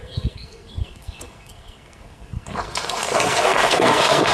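German shepherd running through shallow river water, its legs splashing hard. The splashing starts suddenly about two and a half seconds in and keeps going as a loud, churning noise.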